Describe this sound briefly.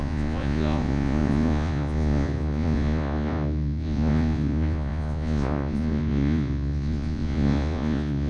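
ATV (four-wheeler) engine running under throttle while being ridden over snow, heard from the rider's helmet camera. Its pitch rises and falls as the throttle changes.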